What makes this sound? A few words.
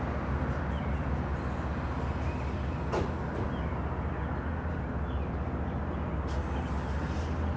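vehicle engine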